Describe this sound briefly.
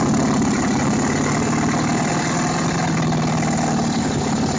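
Turbocharged 2332cc air-cooled VW flat-four idling loudly.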